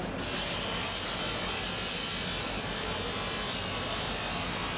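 A long fish-cutting knife being worked through the flesh behind the head of a giant bluefin tuna, making a steady scraping noise with no clear separate strokes.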